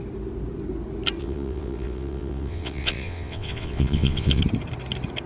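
A doorbell push pressed by hand, with light clicks and keys jingling, over a steady low rumble of road traffic. Faint high tones come in about two and a half seconds in.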